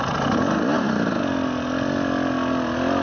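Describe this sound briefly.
KTM 300 EXC two-stroke enduro motorcycle engine running while being ridden, its revs rising and falling over and over with the throttle. A few sharp knocks stand out along the way.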